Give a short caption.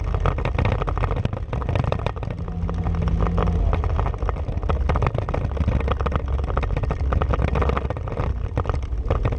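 Honda Pioneer 500 side-by-side's single-cylinder engine running steadily under way, with a low rumble and frequent rattles and knocks from the chassis over rough dirt.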